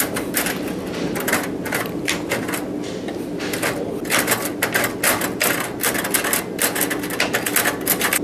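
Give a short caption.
Manual portable typewriter being typed on with bare feet: keys and typebars clacking in quick, irregular runs, with a couple of short pauses.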